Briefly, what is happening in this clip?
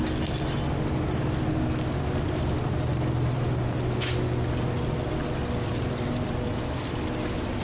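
Water running along a narrow concrete drainage channel, under a steady low mechanical hum that fades in and out, with a couple of brief clicks.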